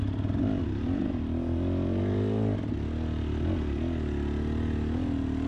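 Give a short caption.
KTM enduro motorcycle engine worked hard at low speed, its revs rising and falling constantly.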